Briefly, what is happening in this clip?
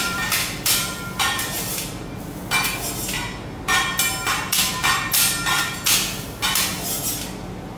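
Metal teppanyaki spatulas clanking and tapping on a steel griddle.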